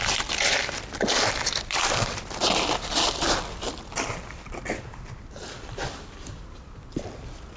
Sound effects > Human sounds and actions
Walking slowly in the forest Location: Poland Time: November 2025 Recorder: Zoom H6 - XYH-6 Mic Capsule
slow, walking, rustle, leaves, stereo, forest